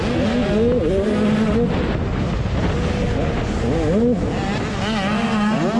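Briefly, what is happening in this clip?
Dirt bike engine heard from on board while racing.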